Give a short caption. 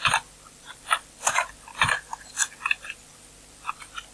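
Computer keyboard keystrokes: irregular single clicks and small quick clusters, typing out repeated line-break tags.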